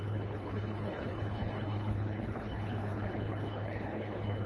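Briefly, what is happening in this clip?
Steady jet aircraft noise: a constant rushing roar with a low hum and a steady high whine underneath.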